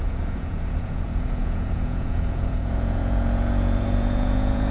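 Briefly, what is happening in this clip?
Motorcycle engine running at road speed under a steady rush of wind.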